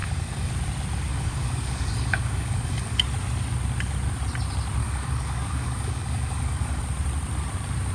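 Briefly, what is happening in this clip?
Knife strokes whittling a wooden atlatl.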